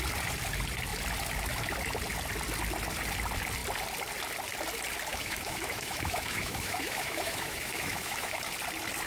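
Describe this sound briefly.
Tiered ornamental fountain: water spilling from its bowls and falling in drops into the basin pool, a steady splashing trickle.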